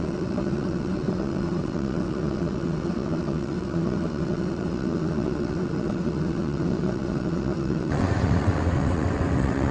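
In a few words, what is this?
machine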